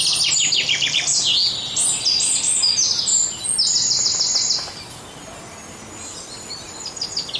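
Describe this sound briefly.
Songbirds singing.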